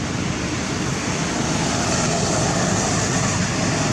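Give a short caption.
Steady rushing background noise, even throughout, with no distinct sound standing out.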